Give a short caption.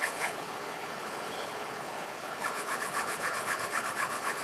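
Cloth rubbed back and forth along a steel kitchen knife blade, polishing it towards a mirror finish.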